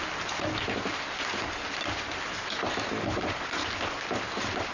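Plastic bowl scraper folding damp bread dough in a glass bowl: irregular scrapes and taps of the scraper against the glass, the loudest knock near the end.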